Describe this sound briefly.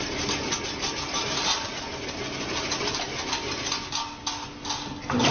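Chain link fence making machine running: a dense, rapid metallic clatter of its wire-weaving mechanism.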